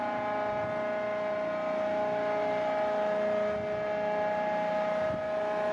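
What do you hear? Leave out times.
Heavy floating crane's machinery running with a steady whine and drone; its pitch shifts slightly a few times.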